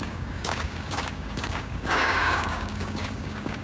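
Footsteps on a snow-dusted path, recorded from the walker's own handheld phone, with a breathy exhale about two seconds in.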